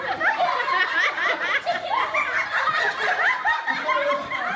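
A group of women laughing together, many high-pitched voices overlapping in continuous, excited laughter.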